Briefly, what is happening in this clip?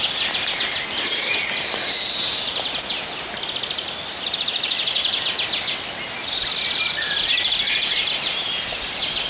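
Songbirds singing in short, rapidly repeated trilled phrases, over and over.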